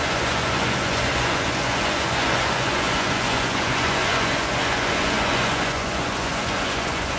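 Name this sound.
noise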